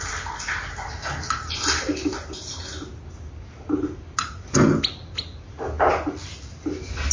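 A caged female European goldfinch gives soft, scattered chirps and twittering calls, the calling of a female in breeding condition. One louder, sharp sound comes about four and a half seconds in.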